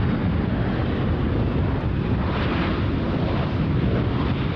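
Boeing C-17 Globemaster III's four turbofan engines running loud as the jet touches down and rolls out on a dirt airstrip: a steady, dense rumble with hiss.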